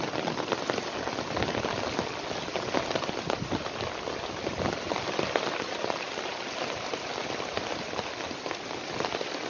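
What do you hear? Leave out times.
Heavy rain falling steadily as a dense hiss of drops.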